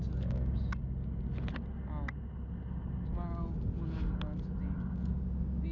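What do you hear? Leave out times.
Steady low engine and road rumble heard from inside a moving car's cabin, with a voice speaking indistinctly at times over it.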